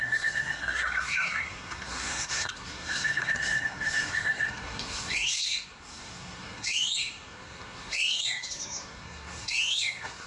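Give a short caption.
White-rumped shama singing: three long, level whistles.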